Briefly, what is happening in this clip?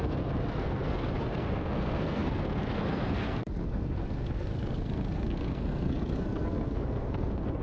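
Motorcycles riding on the road, engine noise mixed with heavy wind rush on an action camera's microphone.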